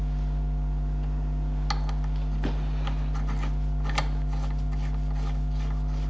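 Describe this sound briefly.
A few light metallic clicks and clinks as a washer and nut are handled and fitted by hand onto a new wheel stud in a tractor front hub flange.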